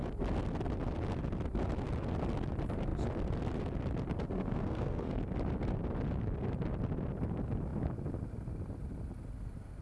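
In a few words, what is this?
motorcycle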